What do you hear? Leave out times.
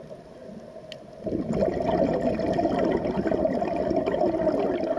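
Scuba diver breathing through a regulator underwater, four breaths in all.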